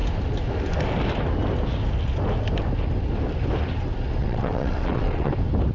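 Wind buffeting the camera's microphone during a bicycle ride, a loud steady rumble.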